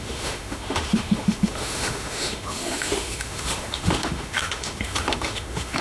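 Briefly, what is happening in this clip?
Close-up crunching and chewing of crisp, thin ghost-pepper chips, many short crackly bites scattered through.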